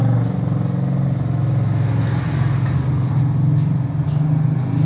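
A steady, low engine drone, with a few short, high chirps from a caged prenjak (prinia) over it.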